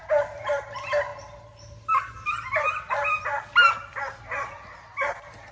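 Several young foxhounds baying in a run of short, overlapping cries, loudest about three and a half seconds in.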